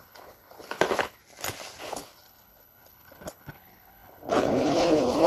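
Zipper on a fabric makeup bag pulled in one long rasp of about a second, near the end, the loudest sound. Before it come shorter rustles of the bag being handled, about a half and one and a half seconds in.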